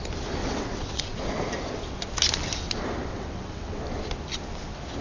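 A few faint clicks and light handling noises from a SRAM Eagle XX SL rear derailleur being worked by hand, its cage moved against the clutch. The loudest clicks come nearly two and a half seconds in.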